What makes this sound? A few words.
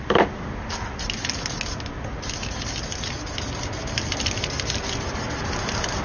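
scraping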